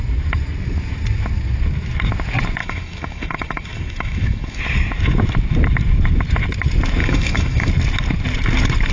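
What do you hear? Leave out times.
Mountain bike riding down a dirt trail: a steady low rumble of wind on the microphone and tyres on dirt, with frequent sharp clicks and rattles as the bike jolts over bumps.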